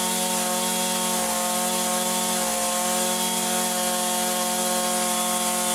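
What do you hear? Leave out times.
Echo SRM-2620 string trimmer's small two-stroke engine running at a steady speed.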